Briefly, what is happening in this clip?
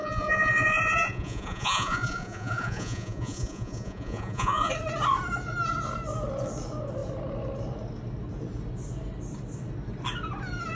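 French bulldog vocalizing in whiny, yowling calls that bend in pitch. There are four calls.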